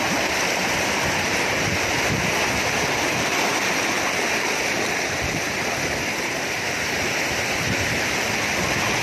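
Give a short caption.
Small sea waves washing and splashing steadily against shoreline rocks.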